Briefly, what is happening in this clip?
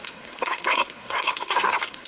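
Irregular clicks and small rattles of screws being undone and pulled from the black plastic housing of a DAB Jet 82M pump's pressure-control unit, with plastic parts knocking as it is handled.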